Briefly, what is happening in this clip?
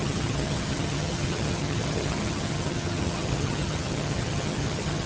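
Bardharya waterfall's water rushing.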